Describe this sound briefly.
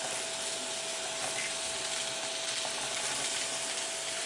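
Shark vacuum with a crevice tool running, a steady motor whine over the rush of suction air. Occasional faint crunches and rattles come through as sequins and paper bits are sucked up.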